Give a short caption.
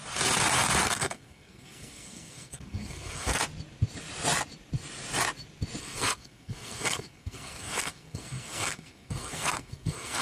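Kinetic sand crunching and crumbling as it is pressed and cut.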